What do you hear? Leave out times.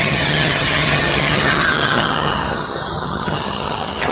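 Battery-powered LEGO passenger train running on plastic LEGO track and passing close.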